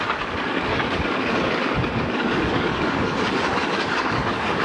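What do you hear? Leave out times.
A 10.25 in gauge miniature railway train running, heard from a passenger carriage: a steady rumble and clatter of wheels on the rails.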